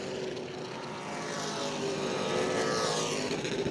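Pack of Pro Late Model stock cars' V8 engines running hard as the cars race side by side. The sound swells and fades about three seconds in as cars pass.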